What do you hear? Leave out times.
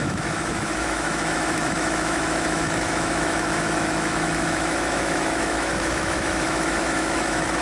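Suzuki Grand Vitara 2.0 turbodiesel engine running steadily as the 4x4 drives over a rocky dirt track, heard from a camera on the bonnet.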